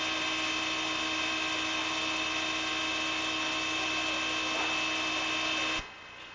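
A steady electrical hum made of several held tones over a noisy bed, cut off abruptly about five and a half seconds in, leaving only faint hiss.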